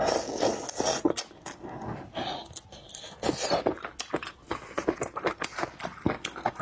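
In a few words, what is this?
eating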